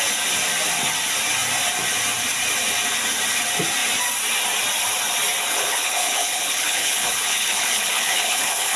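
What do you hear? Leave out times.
Large sawmill band saw cutting lengthwise through a heavy timber log. It makes a steady, loud, hissing rasp of the blade in the wood, with the saw's machinery running underneath.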